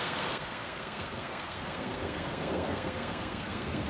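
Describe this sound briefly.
Heavy rain of a thunderstorm falling steadily on tree leaves and surfaces.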